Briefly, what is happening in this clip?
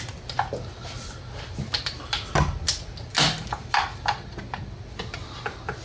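Irregular plastic clicks and snaps as engine wiring-harness clips and connectors are pried and pulled loose from the intake manifold with a pick, a few of the snaps sharper than the rest.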